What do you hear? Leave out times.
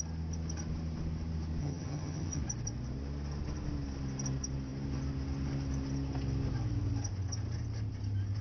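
Side-by-side UTV's engine running under way, its pitch rising and falling as the throttle is worked.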